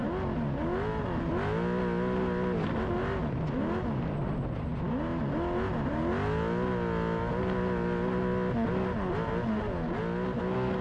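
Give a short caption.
All-wheel-drive trophy truck's race engine running hard, its revs climbing and dropping over and over as the truck accelerates, shifts and lifts.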